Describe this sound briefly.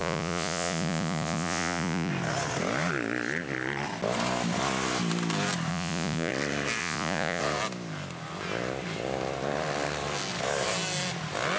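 Several motocross dirt bike engines racing together, their pitch rising and falling over and over as the riders rev, shift and back off around the track.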